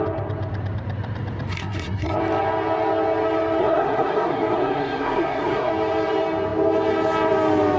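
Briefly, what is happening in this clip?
Norfolk Southern diesel freight locomotive's multi-chime air horn sounding for a grade crossing.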